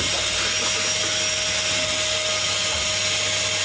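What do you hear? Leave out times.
Household vacuum cleaner running steadily at full power, a constant whine over rushing air, with a few light knocks.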